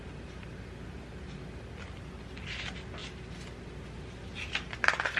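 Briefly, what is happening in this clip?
Pages of a glossy CD photo booklet being handled and turned.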